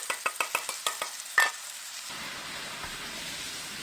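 Sauce hitting a hot frying pan and sizzling: a quick run of sharp crackles and pops for the first second and a half, one louder pop, then a steady sizzle as it bubbles.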